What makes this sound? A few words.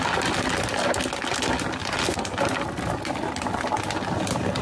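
plastic bag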